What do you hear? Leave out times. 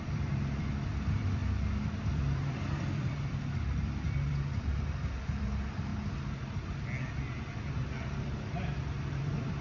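A steady low mechanical hum, with scattered voices from a crowd.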